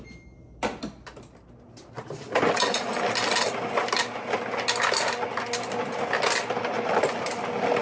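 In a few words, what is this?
ice dispenser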